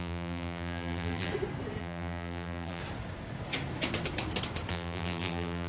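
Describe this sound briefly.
Domestic pigeons cooing low in their loft.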